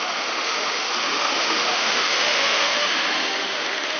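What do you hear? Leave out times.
Model train running past on a layout.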